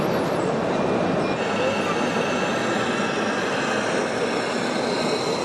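Steady indoor hall din with indistinct crowd chatter. A faint, steady high whine joins in about one and a half seconds in.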